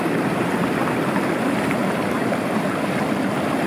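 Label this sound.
fountain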